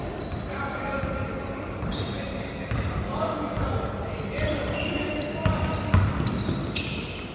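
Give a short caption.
Basketball game in an echoing gymnasium: a ball bouncing on the hardwood floor and sharp knocks, under indistinct voices of players and spectators. A faint steady low hum sits underneath.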